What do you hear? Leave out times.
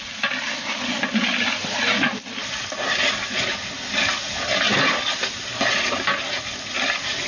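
Spice paste sizzling as it fries in oil in a large aluminium pot, with whole cinnamon and cardamom just added. A long metal spatula stirs it, scraping the pot in repeated, irregular strokes.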